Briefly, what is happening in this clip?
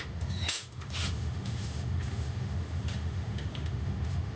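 Metal tools clinking and being handled.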